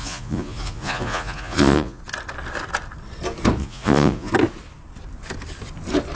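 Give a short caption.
Power drill run in several short bursts.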